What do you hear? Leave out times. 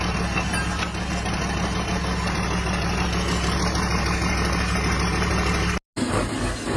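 Secondhand diesel engine idling steadily with an even, unchanging beat.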